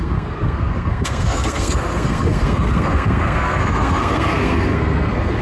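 Street traffic: a car passes close by, its tyre and engine noise swelling for a few seconds and then fading, over a steady low traffic rumble. A brief sharp click about a second in.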